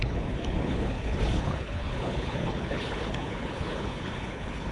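White-water river rapids rushing as a loud, steady noise, with wind rumbling on the microphone.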